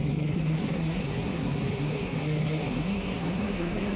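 City bus engine running as the bus pulls past close by, a steady low drone over general traffic noise, easing off slightly as it moves away.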